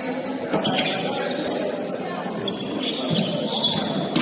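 Basketball shoes squeaking on a hardwood gym court in short high chirps over a murmur of voices, with a sharp knock about a second in.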